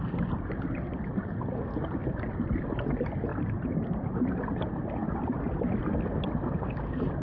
Recorded with a pair of JrF D-Series hydrophones and a Marantz PMD661
TX, USA, 12 December 2015